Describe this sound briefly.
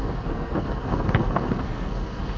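Toyota pickup truck driving at highway speed, heard from inside the cab as a steady engine, road and wind noise.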